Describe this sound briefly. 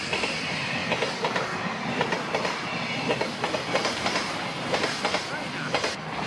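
Container freight train passing close by, its wagon wheels clattering over the rail joints in a steady, continuous run of clicks.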